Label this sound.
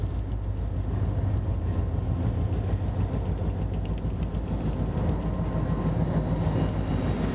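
freight train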